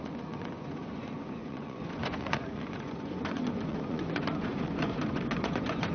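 Inside the cabin of an Airbus A320 during landing: a steady low rush of engines and air, then a sharp knock about two seconds in as the wheels touch down. After that the noise grows louder, with a run of rattles and knocks as the jet rolls on the runway and the ground spoilers go up.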